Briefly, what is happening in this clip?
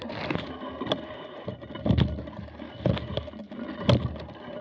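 A mountain bike moving slowly over a rough, muddy track: irregular knocks and rattles of the camera and bike over the bumps, with wind on the microphone and a faint steady whistle-like tone under it.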